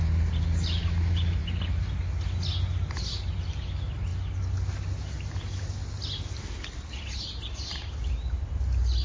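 Common blackbirds giving a dozen or so short, high alarm calls at irregular intervals while caught in a mist net, over a steady low rumble.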